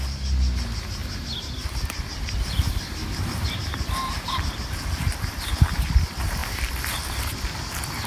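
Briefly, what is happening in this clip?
Outdoor ambience.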